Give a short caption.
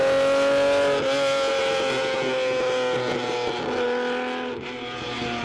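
1960 Ferrari 250 GT SWB's three-litre V12 driven hard. The engine note climbs through the revs and drops back at each gear change, over and over.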